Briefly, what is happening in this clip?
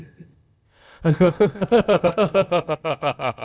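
A man laughing loudly: a short vocal outburst.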